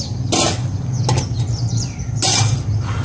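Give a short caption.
Hoe chopping at weeds in the ground.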